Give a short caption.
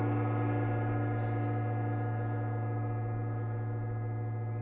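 Large hanging gong played with two padded mallets.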